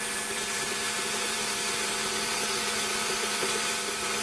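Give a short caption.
Steady electric motor hum under the hiss of a compressed-air mini touch-up spray gun spraying paint onto a steel wheel.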